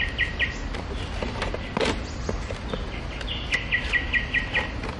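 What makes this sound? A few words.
bird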